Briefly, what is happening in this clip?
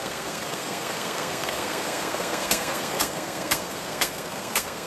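Steady rain, heard from under a fabric canopy as a constant even hiss.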